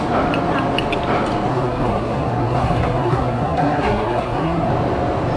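Busy eatery ambience: a steady mechanical hum with background voices and a few light clinks of dishes and spoons.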